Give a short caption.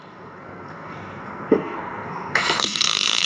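MIG welder, set to synergy mode, laying two short tack welds on a 1 mm steel repair panel.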